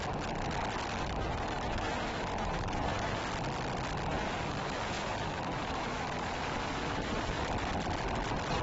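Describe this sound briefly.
Off-road vehicle engine running steadily while riding a dirt trail, with wind buffeting the microphone. Loud throughout.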